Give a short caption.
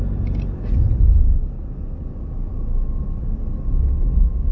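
Low, steady in-cabin rumble of a Chevrolet pickup's 2.8-litre Duramax four-cylinder turbodiesel and its tyres while driving, heard from down in the footwell.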